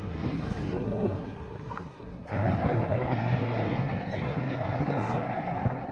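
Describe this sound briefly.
Airflow of a paraglider in flight buffeting an action camera's microphone as a loud, steady rush of wind. It eases for a moment.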